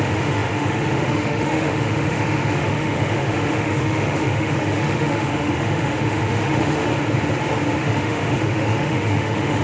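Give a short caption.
Steady droning hum of a fan or blower running, with several steady low tones in it and no change in level.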